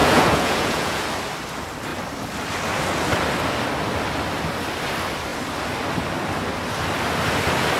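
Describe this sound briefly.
Ocean surf.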